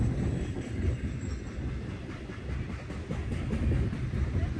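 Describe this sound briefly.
Freight train cars rolling past close by: steel wheels clicking in a steady clickety-clack over a heavy rumble that swells and eases as the cars go by.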